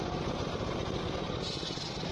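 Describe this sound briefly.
Homemade circular sawmill ripping a large teak log, its machinery running with a steady drone. The high hiss of the blade cutting comes and goes.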